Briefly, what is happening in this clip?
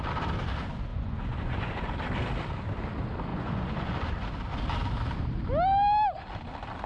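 Wind buffeting an action camera's microphone while skis slide and scrape across firm, wind-textured snow.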